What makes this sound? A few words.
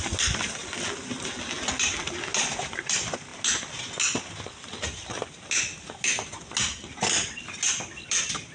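metal tool strikes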